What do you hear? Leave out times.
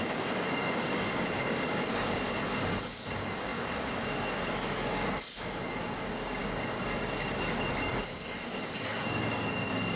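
Freight train's tank cars rolling past: a loud, continuous rumble of steel wheels on rail with a steady high-pitched wheel squeal and a few sharp clanks.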